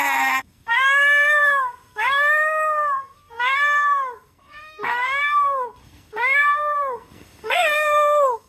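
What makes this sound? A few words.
cat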